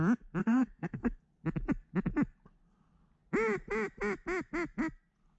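Hand-blown duck call sounding loud quacks in a few short bursts, then a run of about seven quacks near the end that come quicker toward the last.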